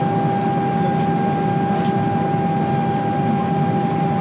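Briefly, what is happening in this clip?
Steady machine hum in an airliner cabin: an even low rumbling hiss with a constant high whining tone, unchanged throughout.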